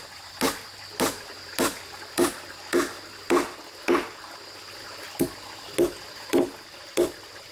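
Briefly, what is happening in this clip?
Hammer driving nails into a wooden plank.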